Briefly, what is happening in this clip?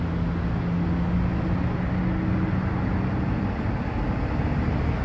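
Road vehicles passing close by.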